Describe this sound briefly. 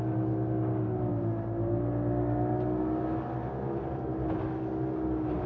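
Outboard motor of a wooden motorboat running hard through tight high-speed turns, a steady engine note whose pitch wavers slightly up and down.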